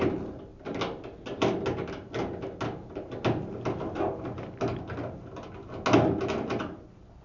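Hand screwdriver undoing screws in the back panel of a Hoover washing machine's sheet-metal cabinet: a run of sharp clicks and scrapes as the screws are turned out, with one louder clack about five and a half seconds in, then only a few light ticks near the end.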